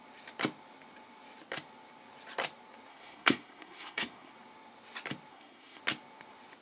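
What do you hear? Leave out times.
2014 Bowman Chrome football cards being flipped one at a time through a hand-held stack.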